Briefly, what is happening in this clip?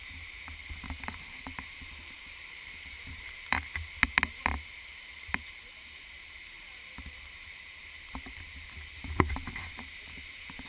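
Steady rush of a rocky stream cascading nearby, under low rumbling from a handheld camera and scattered footsteps and knocks on the trail.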